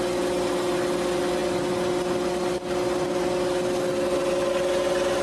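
Net-Op hydraulic gillnet hauler on a fishing boat running steadily as it hauls the net aboard: a steady machine drone with a couple of held whining tones, briefly interrupted about two and a half seconds in.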